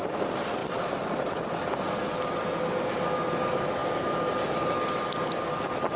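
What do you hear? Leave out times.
Ferry boat under way: the steady drone of its engines and the rush of its wake.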